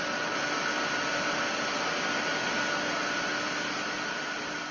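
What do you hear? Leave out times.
Aluminium cable-sheathing extrusion machinery running: a steady whir and hum with a few held tones over even noise.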